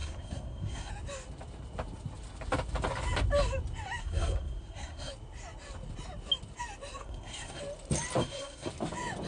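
A young woman whimpering and sobbing in short wavering cries over a low rumble, with scattered sharp clicks and a couple of louder knocks.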